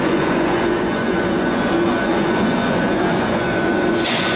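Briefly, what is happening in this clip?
Athens Metro train pulling into an underground station and braking to a stop.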